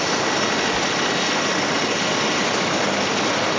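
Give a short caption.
Aircraft turbine engines running: a steady high-pitched whine with several held tones over a constant rush.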